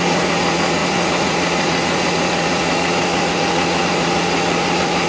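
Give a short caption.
Nespresso VirtuoLine brewer running steadily mid-brew, a constant motor whir with a fixed pitch as it spins the capsule to extract the coffee.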